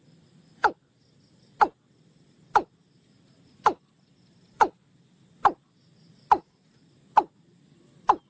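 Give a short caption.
Watercock calling.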